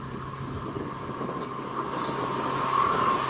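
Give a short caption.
Work train approaching a level crossing, its rumble growing steadily louder.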